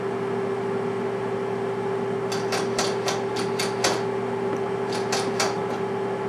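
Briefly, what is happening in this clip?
Guinea pig nibbling a cat's fur with its teeth.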